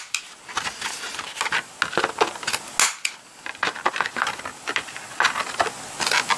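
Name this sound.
corner rounder punch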